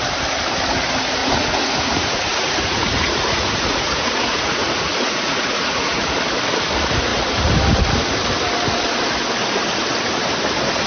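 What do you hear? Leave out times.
Steady rush and splash of water in a crowded concrete catfish tank: pipe inflow jets pouring in while a dense mass of hybrid magur catfish churns the surface.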